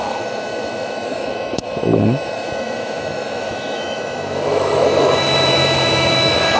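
Electric heat gun running steadily, its fan and motor giving a whine of several held tones over a rush of air, as it blows hot air into a tail light housing to dry out moisture. There is a sharp click about one and a half seconds in, and the blowing gets louder about four and a half seconds in.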